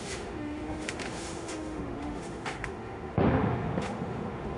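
An aerial firework shell bursting with one loud boom about three and a half seconds in, its rumble trailing off quickly, after a few fainter sharp pops.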